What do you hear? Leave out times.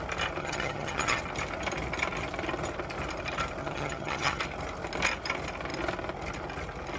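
Tractor-driven sugarcane crusher running: the engine's steady beat under the rattling and clicking of the geared iron rollers as cane stalks are fed through and crushed for juice. The crusher's bearings are freshly greased and it is running well.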